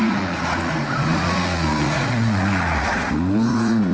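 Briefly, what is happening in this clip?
Peugeot 106 rally car engine, with its revs falling away as it brakes into a tight bend.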